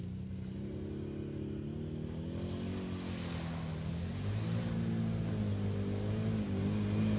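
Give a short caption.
Can-Am Renegade ATV engine revving hard as the quad ploughs through a deep mud puddle, its pitch rising and falling with the throttle, with mud and water splashing.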